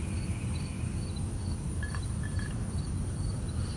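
Outdoor ambience of faint insect chirping, a high pulse repeating evenly about three times a second, over a low steady rumble, with two short chirps around the middle.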